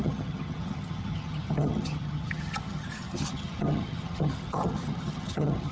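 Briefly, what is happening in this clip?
Rubber gaskets being worked onto the steel tubes of a roof cargo rack: rubbing and scattered light knocks as the metal bar is handled.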